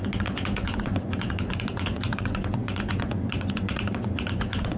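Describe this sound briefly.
Fast, steady typing on an Axiom Alais prototype custom mechanical keyboard with a carbon fibre plate, Evil Airy switches with 63.5 g springs and switch films, and PBT keycaps.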